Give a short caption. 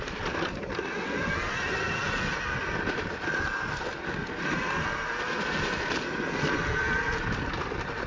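Electric dirt bike (2023 KTM Freeride E-XC) riding a dirt trail: a steady whine from its electric motor and drivetrain that rises and falls gently with speed, over rumble from the trail and wind, with a few brief knocks from bumps.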